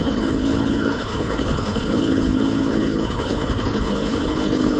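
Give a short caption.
KTM 300 two-stroke enduro dirt bike's engine running under the rider at changing throttle, heard close from the on-bike camera.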